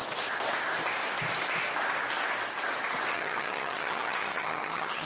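Audience applauding, easing off near the end.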